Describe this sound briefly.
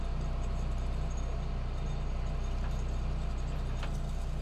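Heavy wrecker's diesel engine running steadily.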